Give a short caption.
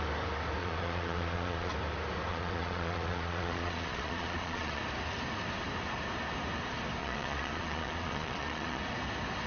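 Steady machine hum and rushing air noise inside a parked airliner's cockpit.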